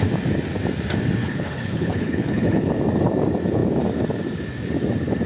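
Wind buffeting a phone microphone in the open bed of a moving pickup truck, over the truck's road noise. The rush is uneven and strongest in the low register.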